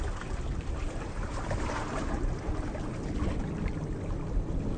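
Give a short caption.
Small sea waves lapping and washing against shoreline rocks.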